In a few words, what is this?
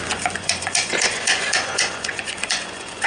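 stirrer on glass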